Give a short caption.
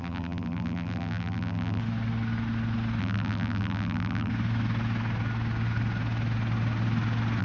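Helicopter flying low overhead: a loud, steady engine-and-rotor drone with a low hum.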